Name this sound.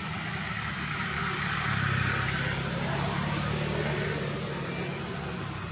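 traffic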